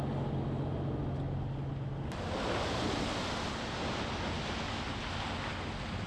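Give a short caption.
Steady low drone of a pollock trawler's engines and machinery on the open trawl deck.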